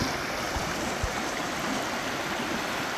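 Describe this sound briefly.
Shallow, rocky mountain stream running over cobbles and riffles, a steady rush of water.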